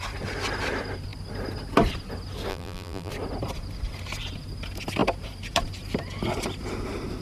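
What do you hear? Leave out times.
Scattered light knocks and clicks of parts being handled and fitted on the truck's cab.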